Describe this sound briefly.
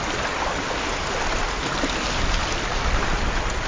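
Sea washing and surging around rocks on the shore, with wind buffeting the microphone as a low rumble.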